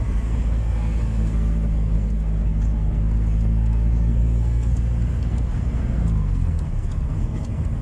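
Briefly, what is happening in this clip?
Car engine and road noise heard from inside the cabin while driving: a steady low drone.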